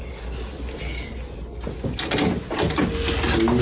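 Light clicks and knocks from a small combination padlock being handled and tried, starting about halfway through, with faint voices near the end.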